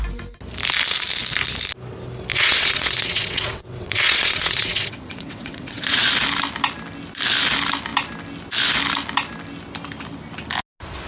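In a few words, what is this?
slime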